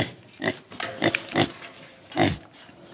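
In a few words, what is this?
pig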